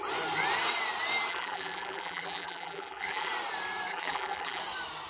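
Handheld electric blower switched on and blowing dust out of a gas heater's plastic mesh filter. Its motor whine rises, wavers up and down twice, then falls steadily as it spins down near the end.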